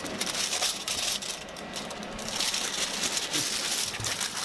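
Aluminium foil crinkling and rustling as it is lifted and folded by hand, a dense run of quick crackles.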